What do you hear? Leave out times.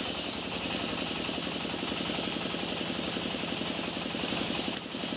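Sawmill band saw and the stationary engine that drives it, running steadily with a rapid, even pulsing beat while the blade rips mahogany into planks.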